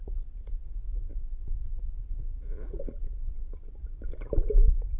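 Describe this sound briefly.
Underwater sound picked up by an action camera in its waterproof housing.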